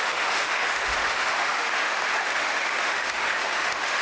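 A large audience applauding: steady, dense clapping.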